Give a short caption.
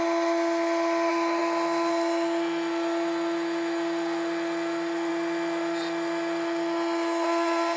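Small handheld electric rotary grinder with a tungsten-sharpening attachment running with a steady whine.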